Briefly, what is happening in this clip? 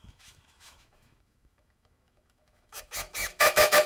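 One-handed trigger bar clamp being ratcheted tight onto a wooden shelf.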